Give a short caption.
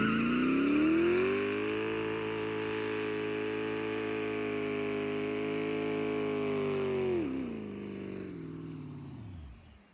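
Twin-turbocharged V8 of a GMC Sierra Denali pickup revving hard during a smoky burnout.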